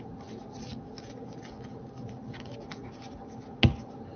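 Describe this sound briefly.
2018 Topps Series 2 baseball cards being flipped through by hand: faint, scattered slides and flicks of card stock.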